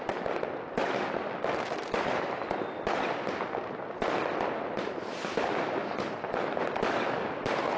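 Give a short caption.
Fireworks going off.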